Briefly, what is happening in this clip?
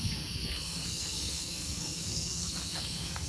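Rattlesnake rattling its tail: a steady, high buzzing hiss over a low rumble.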